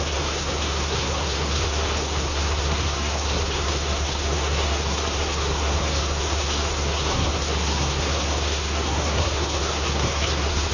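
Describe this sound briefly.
Steady rainfall, an even hiss with a low, steady rumble beneath it.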